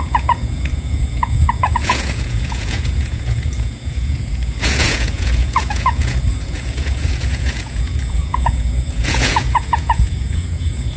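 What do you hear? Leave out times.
Frogs calling at night.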